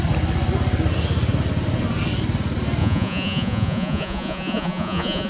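A motor engine running steadily at low revs, a low rumble with a fast even pulse, with brief high chirps about once a second over it.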